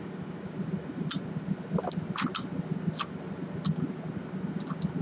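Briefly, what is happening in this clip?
Hot glue gun being worked at a servo pocket.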